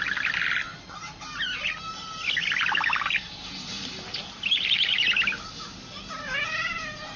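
Budgerigar chattering and warbling: three loud, rapid rattling bursts with softer warbled notes between them, and a wavering, up-and-down warble near the end.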